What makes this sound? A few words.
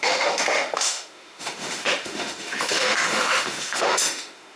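wire shelves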